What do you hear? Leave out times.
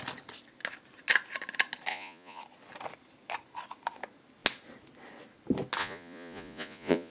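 Irregular sharp plastic clicks, taps and rustling from a small hard-plastic toy test tube and its snap-on cap being pulled apart and worked to get the figures out.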